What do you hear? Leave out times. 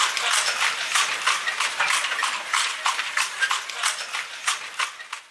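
Hard-soled shoes striking stone steps.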